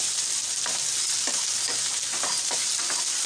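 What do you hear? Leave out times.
Egg, carrot and capsicum stir-frying in oil with the just-added chilli sauce in a ceramic-coated kadai.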